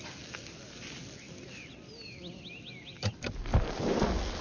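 Food sizzling on a barbecue grill with birds chirping. About three seconds in, sharp cracks of thunder break in, and heavy rain with rumbling thunder follows.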